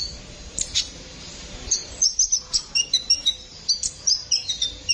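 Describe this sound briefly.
Male sunbird singing a fast, high-pitched run of short chirps and quick trills, with a couple of brief pauses.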